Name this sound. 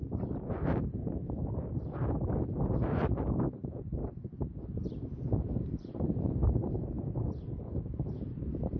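wind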